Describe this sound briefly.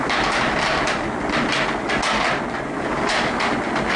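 A plastic 3x3x3 Rubik's cube being turned fast by hand during a speed-solve: its layers clicking and clacking as they snap round, in uneven bursts of quick turns with brief pauses between them.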